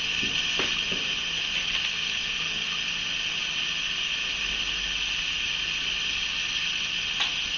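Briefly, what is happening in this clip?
Steady hiss of background noise.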